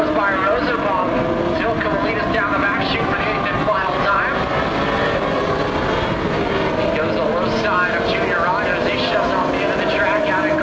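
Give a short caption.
Several dwarf car motorcycle engines running together at race speed, a steady multi-engine drone whose pitches slowly rise and fall as the cars circle.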